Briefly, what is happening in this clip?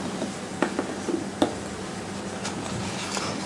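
Handling noise from a smartphone and its cardboard box on a table.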